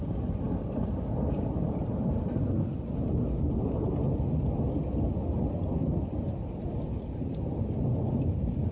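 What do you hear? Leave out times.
Loud thunder from a thunderstorm.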